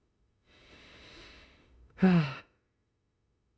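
A man sighing: a soft, breathy exhale lasting about a second, followed by a short, louder voiced sigh that falls in pitch.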